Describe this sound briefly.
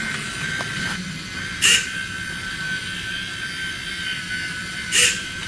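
A battery-powered toy train's small electric motor whines steadily on a high thin note.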